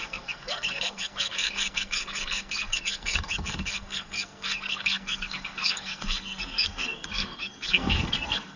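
Leiothrix nestlings begging in the nest, a fast, dense series of short high calls. A low rumble comes about seven and a half seconds in.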